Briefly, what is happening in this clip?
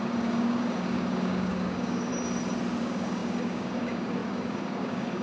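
Road traffic: a vehicle engine drones steadily under a constant wash of traffic noise.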